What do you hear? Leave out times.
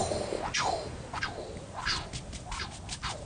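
Paintbrush bristles on canvas.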